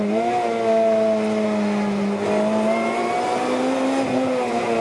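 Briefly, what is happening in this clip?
Supercharged 2ZZ 1.8-litre four-cylinder engine of a 2007 Lotus Exige S, with a Lotus sports stage 3 muffler, heard from inside the cabin at full racing pace. The revs repeatedly climb under acceleration and fall away when braking for corners.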